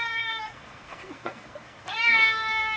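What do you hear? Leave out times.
Brown tabby cat meowing loudly.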